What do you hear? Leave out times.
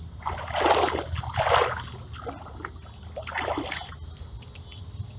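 A person wading through a shallow creek.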